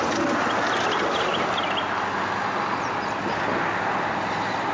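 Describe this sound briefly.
GE Tier 4 Evolution Series demonstrator locomotive's diesel engine running steadily with a low hum as it leads an empty coal train, along with the noise of the train rolling.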